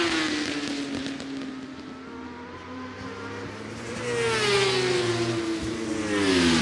Brands Hatch GP Circuit, West Kingsdown, Longfield, UK - british superbikes 2005 ... superbikes ...
british superbikes 2005 ... superbikes qualifying two ... one point stereo mic to minidisk ...
8 October 2005